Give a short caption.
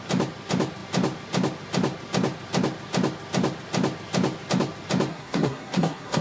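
Bruderer high-speed stamping press running a progressive die with an in-die tapping unit, cycling steadily at 150 strokes per minute.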